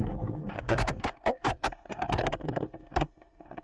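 Wind rushing and buffeting over the microphone of a keychain camera strapped to a falling model rocket, with many sharp rattling knocks in between. The rocket's Estes C6-5 motor has failed by blowing through.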